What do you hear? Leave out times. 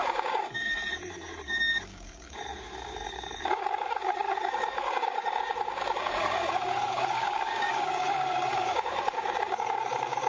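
Electric thrusters of a VideoRay Pro4 ROV running with a whine whose pitch rises and falls as the thrusters speed up and slow down.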